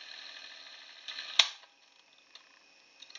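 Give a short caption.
Sony TC-D5 cassette recorder winding the tape at high speed.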